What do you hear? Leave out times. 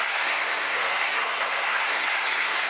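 Large theatre audience applauding steadily through the curtain call.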